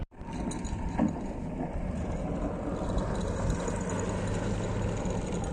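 A motor running steadily, with a couple of light knocks about half a second in, following a brief dropout.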